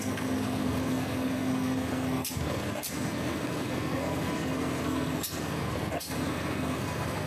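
Steady hum of a motor-driven press machine in a brake-shoe workshop, with five sharp knocks, some coming in pairs a little under a second apart.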